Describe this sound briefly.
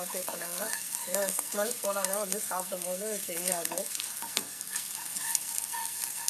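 Chopped garlic sizzling in hot oil in a nonstick pan while it is stirred with a wooden spatula, sautéing until done.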